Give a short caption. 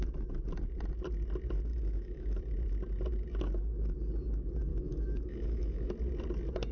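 Wind rumbling on the microphone of a bicycle-mounted camera while riding, with tyre noise on pavement.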